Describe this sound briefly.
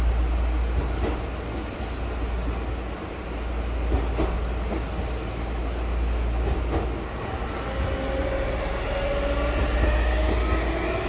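Interior running sound of a Tokyu 5000 series electric train: a steady low rumble from the wheels and bogies.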